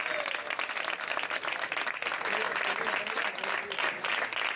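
Audience applauding: many people clapping at once, a dense, steady patter of claps.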